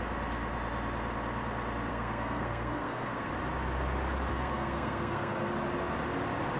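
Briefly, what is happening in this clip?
Diesel railcar (KTR8000 'Tango no Umi') heard from inside the cabin pulling away from a station. The engine hum and a whine climb steadily in pitch as the train gathers speed.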